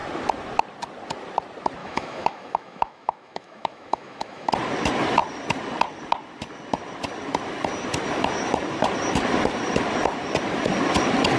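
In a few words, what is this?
mortar and pestle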